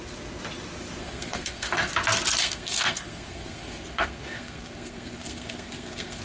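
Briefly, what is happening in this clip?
Light taps and rustles of a dough ball being set down on a parchment-lined metal baking tray by gloved hands.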